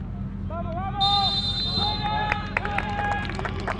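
Referee's whistle blown once: one high steady blast about a second long, starting about a second in, signalling the kickoff. Players shout around it.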